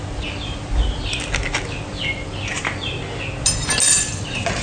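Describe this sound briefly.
Scattered small taps, clicks and scrapes of a metal spoon and eggshells against a plastic mixing bowl as powder is spooned into flour and eggs are cracked in, over a faint steady hum.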